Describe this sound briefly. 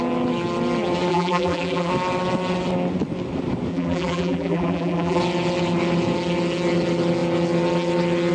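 Isuzu Stylus race car's four-cylinder engine pulling hard under racing load, its pitch climbing slowly through long stretches.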